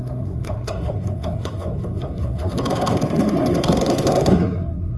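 JUKI MS-1190 double-needle chain stitch industrial sewing machine stitching. It ticks slowly at first, then speeds up to a faster, louder run about two and a half seconds in, and stops shortly before the end.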